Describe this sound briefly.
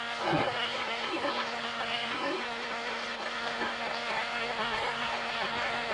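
Truck engine running.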